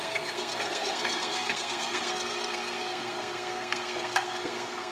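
A 1.5 horsepower electric meat grinder running steadily under load, its auger forcing mutton through the coarse die plate. Light clicks come about every half second in the first half, with one sharper click near the end.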